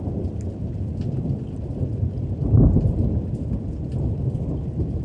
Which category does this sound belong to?
Sound effects > Natural elements and explosions